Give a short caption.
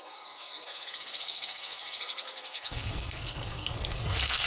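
Sliced red onions frying in hot butter and oil in a nonstick pan.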